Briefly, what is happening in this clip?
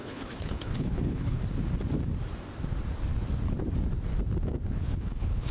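Bow drill in use for a friction fire.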